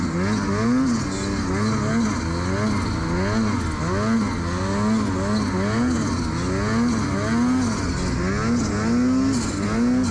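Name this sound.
snowmobile engine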